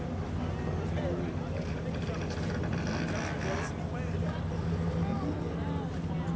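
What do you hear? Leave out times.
A Humvee's diesel engine running with a steady low drone, with onlookers' voices calling out over it.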